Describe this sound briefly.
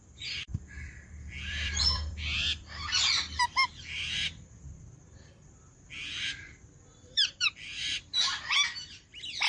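Pet Indian ringneck and Alexandrine parakeets chattering in high-pitched bursts, broken by sharp single calls.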